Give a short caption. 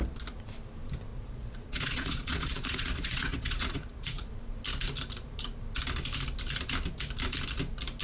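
Typing on a computer keyboard.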